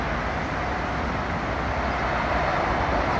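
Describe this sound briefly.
Steady road traffic noise from a highway carrying lorries and cars, with a faint engine hum.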